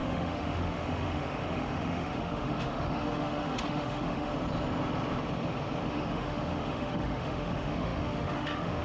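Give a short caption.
John Deere tractor's diesel engine idling steadily while a wagon is unhooked, with a few sharp metal clicks and clanks from the hitch and jack.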